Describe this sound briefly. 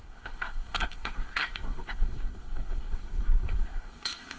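Light clicks, taps and metallic clinks as a steel tape measure and a level are handled on stone pavers.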